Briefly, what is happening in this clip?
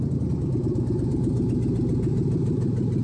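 A 5.3-litre LS V8 engine running on the stand, without its O2 sensor and mass airflow sensor connected.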